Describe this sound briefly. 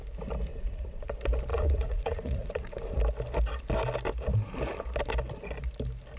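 Muffled underwater noise picked up through a GoPro Hero2's waterproof housing: a low rumble of water moving around the camera, with scattered crackles.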